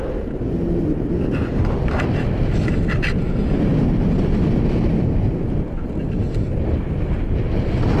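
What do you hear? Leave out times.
Wind rushing over a handheld camera's microphone in tandem paraglider flight.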